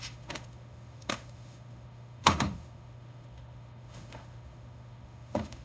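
Scattered knocks and clicks, about half a dozen, with one louder thump about two and a half seconds in, over a steady low hum.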